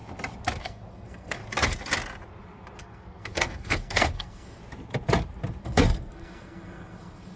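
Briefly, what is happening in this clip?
A series of sharp plastic clicks and knocks from hands handling the pickup cab's dashboard and console trim, bunched mostly in the first two-thirds. A steady low rumble runs underneath.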